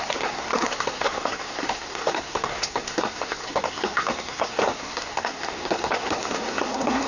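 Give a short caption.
Heavy rain on and around a canvas tent: a steady hiss broken by many irregular, sharp drop strikes.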